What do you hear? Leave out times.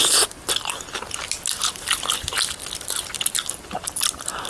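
Close-miked eating sounds: chewing and biting into crunchy fried chicken, with a run of wet mouth clicks, broken by several loud slurps of glass noodles and tteokbokki in spicy sauce.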